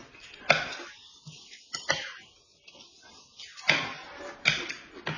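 Noodles being slurped and chewed, in several short noisy slurps about a second apart, with a few sharp clicks between them.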